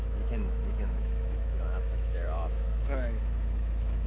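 A small boat's motor running steadily with a deep, even drone, with voices over it.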